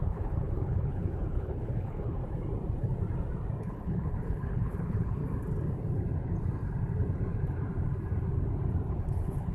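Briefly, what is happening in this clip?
Steady road noise of a car driving at speed, heard from inside the cabin: an even low drone of tyres and engine.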